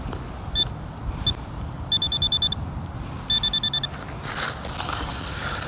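Handheld metal-detector pinpointer beeping at one high fixed pitch as it probes a plug of soil: two single beeps, then two quick runs of rapid beeps as it closes on a metal target. A short rustling scrape of soil and grass follows near the end.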